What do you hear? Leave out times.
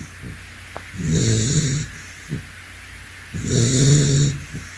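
Yellow Labrador retriever puppy snoring in its sleep.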